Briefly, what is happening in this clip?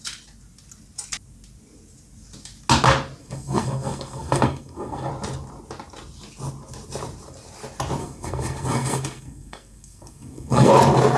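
Stainless steel adjustable cake ring being fitted and closed around a cake: a few sharp metal knocks and clanks.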